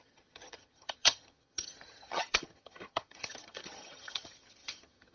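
Plastic shrink wrap on a sealed trading-card box being slit with a small knife and then torn off, with a run of irregular crinkles and sharp crackling snaps, the loudest about a second in.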